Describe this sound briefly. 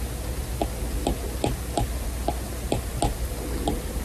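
Plastic stylus tip tapping and clicking on a tablet's glass screen while drawing.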